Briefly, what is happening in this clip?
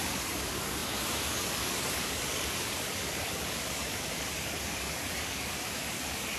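Steady rushing of the Kibune River, a mountain stream, with wind rumbling on the phone's unshielded microphone.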